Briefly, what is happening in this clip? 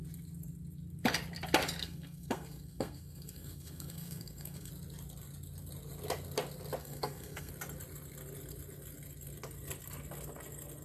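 Mosquito Air ultralight helicopter's engine running at a steady speed with a low hum, heard from some distance across the driveway.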